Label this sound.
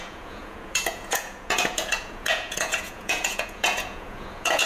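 spoon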